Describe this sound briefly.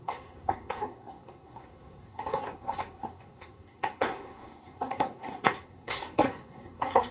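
Metal parts of a 1938 Craftsman scroll saw crank case clinking and knocking as the crank-and-shaft assembly is worked into its housing by hand: scattered light taps and clicks.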